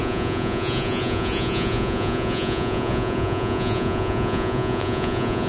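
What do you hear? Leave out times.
Ratchet wrench turning out the thermostat housing bolts.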